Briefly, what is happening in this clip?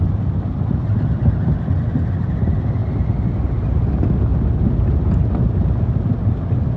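Stone crusher running under load: a steady low machine drone with a dense crackle and rattle of rock being broken.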